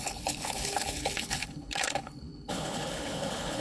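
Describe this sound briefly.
Sachet of hot chocolate powder tipped and shaken into a ceramic mug: small ticks and rustles of the packet and falling powder.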